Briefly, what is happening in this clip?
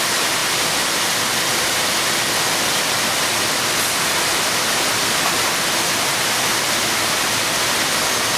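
Steady, even noise of a warehouse packing line, mostly the rush of air from the row of fans on an overhead air-pillow hopper, with conveyor machinery running underneath.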